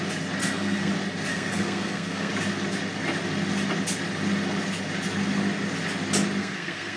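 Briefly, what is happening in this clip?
Hotpoint front-loading washing machine on its wash cycle: a steady motor hum with water sloshing and light knocks as the drum tumbles a wet towel.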